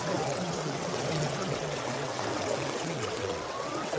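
River water swishing and splashing around people wading and moving in it, a steady rushing wash, with several voices low in the background.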